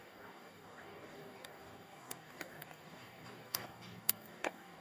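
Side cutters snipping through the plastic and pins of a hard drive's SATA connector: a handful of sharp, irregular clicks, the loudest three coming close together in the second half, over a low steady hum.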